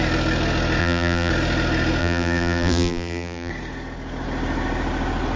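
Detroit Diesel Series 60 diesel engine in a Freightliner Classic XL semi, running loud and steady just after starting. Its exhaust is open at a bare elbow pipe with the muffler off. A short burst of noise a little past halfway is followed by a second or so where it sounds quieter.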